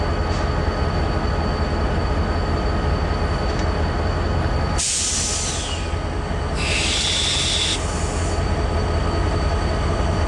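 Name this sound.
diesel locomotive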